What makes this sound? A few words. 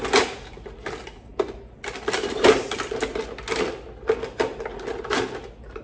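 toy dishes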